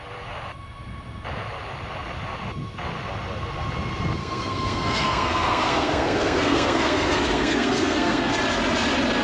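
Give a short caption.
Jet airliner's engines at takeoff power.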